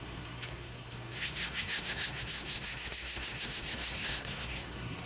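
Brisk back-and-forth rubbing, about eight or nine strokes a second, starting a little over a second in and stopping shortly before the end: hands wiping excess white glue off the fingers.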